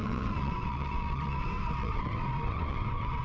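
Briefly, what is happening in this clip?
Nissan S15 200SX drifting: its tyres squeal in long, steady stretches under the car's engine.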